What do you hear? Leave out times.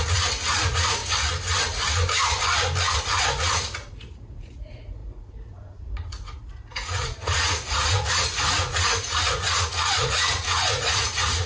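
Hand hacksaw cutting a brass strip clamped in a bench vise, with steady rhythmic rasping back-and-forth strokes.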